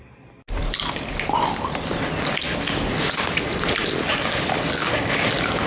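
Crunching and chewing, close up, of a crunchy snack eaten by hand from a bowl. It starts suddenly under half a second in, as a rapid run of crisp crunches.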